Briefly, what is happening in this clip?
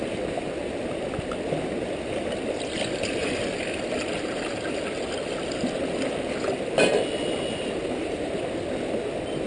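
Steady rushing of a flowing river.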